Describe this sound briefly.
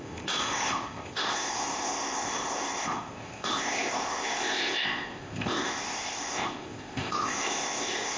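Steam-generator iron working over a cotton lab coat.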